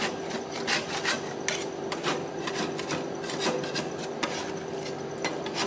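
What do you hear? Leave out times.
Two steel spatulas chopping and scraping fruit and cream on a frozen steel rolled-ice-cream pan.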